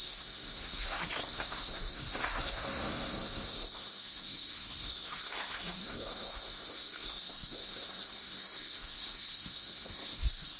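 Steady high-pitched insect chorus with creek water trickling and lapping, and a few faint small knocks.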